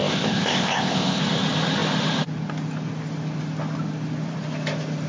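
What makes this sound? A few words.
excavator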